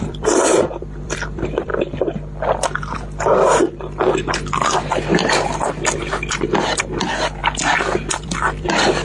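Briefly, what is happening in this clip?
Close-miked mouth sounds of eating instant noodles: several loud, long slurps as strands of noodles are sucked in.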